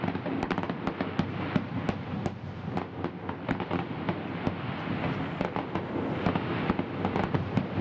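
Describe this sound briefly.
Fireworks display: a continuous run of bangs and crackles over a low rumble.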